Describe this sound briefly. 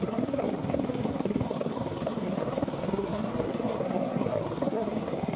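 Eurocopter EC145 twin-turbine helicopter running on the ground with its rotors turning: a steady rotor and turbine noise with a thin high turbine whine that stays level throughout.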